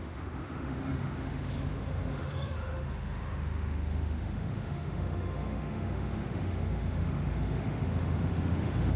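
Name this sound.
forklift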